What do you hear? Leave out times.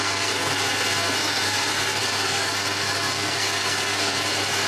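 Boxford lathe running steadily while a carbide-insert tool takes a turning cut along a mild steel bar.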